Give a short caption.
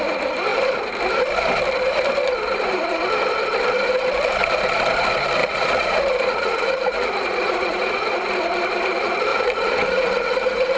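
Electric motor and geared drivetrain of an Axial SCX10 II RC crawler whining as it drives through snow, heard close up from a camera on the truck.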